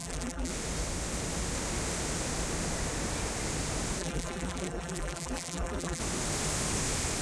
230503 2414-2 FR ChurchBell
Church bell ringing two time in a very calm village, take 2 (binaural, please use headset for 3D effects).
I recorded this church bell at 2PM, during a very calm afternoon, in the old village of Peillon (South-East of France).
First, one can hear some wind in the cobbled street, a distant blackbird, and a fly buzzing. Then, at 0’58’’, the bell will ring two times.
Recorded in May 2023 with an Olympus LS-P4 and Ohrwurm 3D binaural microphones.
Fade in/out and high pass filter at 60Hz -6dB/oct applied in Audacity.
(If you want to use this sound as a mono audio file, you may have to delete one channel to avoid phase issues).
buzzing, fly, field-recording, breeze, blackbird, isolated, 2-o-clock, France, quiet, atmosphere, binaural, soundscape, silent, 2PM, Peillon, buzz, bell, calm, birds, wind, desolated, church-bell, flies, ambience, village